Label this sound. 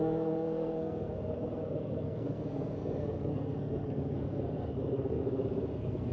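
motorcycle engine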